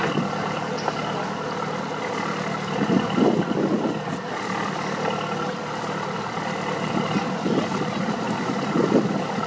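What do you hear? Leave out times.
A boat's engine running steadily, a low hum that holds at one pitch.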